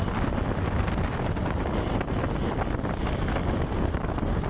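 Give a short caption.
Steady wind rush on the microphone of a moving motorcycle, with the bike's engine running underneath.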